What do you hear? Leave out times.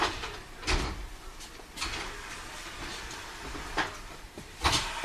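Interior noise of a 521 series electric train car: a low steady rumble and hiss with scattered knocks and clunks.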